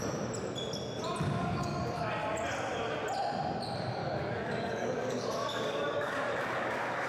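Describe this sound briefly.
Basketball dribbling on a hardwood gym floor, with short high sneaker squeaks and players' shouts, all echoing in a large hall.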